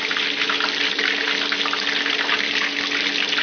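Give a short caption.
Battered chicken pieces deep-frying in hot oil in a wok: a steady, dense sizzle of bubbling oil, with a low steady hum underneath.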